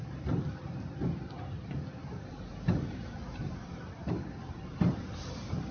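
A series of dull knocks from a street-food vendor's utensils, irregularly spaced about a second or more apart, over a steady low hum.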